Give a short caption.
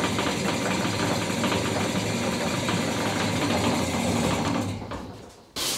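1957 DoAll 16-inch bandsaw running in slow gear with no blade fitted, the freshly repaired gearbox and lower wheel turning with a steady mechanical run and a fine rapid ticking.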